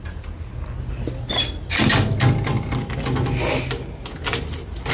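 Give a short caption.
Footsteps in sneakers on a concrete floor.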